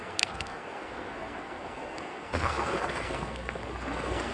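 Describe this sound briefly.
Creek water rushing over a shallow riffle, a steady hiss.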